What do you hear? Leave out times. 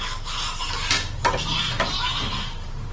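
Ceramic plates and a metal ladle clinking as dishes are handled, with a few sharp knocks.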